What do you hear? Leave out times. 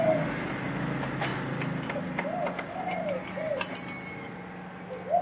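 A dove cooing: short rising-and-falling coos in three groups over a steady low hum. Sharp clicks sound here and there as parts are handled.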